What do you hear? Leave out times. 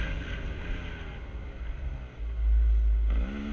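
Enduro dirt bike's engine, heard from the rider's helmet, revving up and dropping back again and again as it is ridden along a rough trail.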